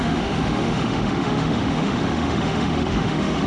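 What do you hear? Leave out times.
A pressure washer's motor running steadily with a constant hum while water sprays from the wands onto the concrete floor.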